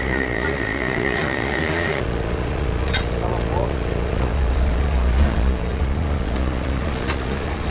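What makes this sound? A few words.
skid-steer loader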